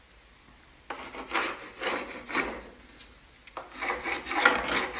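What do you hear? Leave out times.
Pencil scratching along a metal straightedge on rough reclaimed barn wood, drawing a cutting line in a series of strokes.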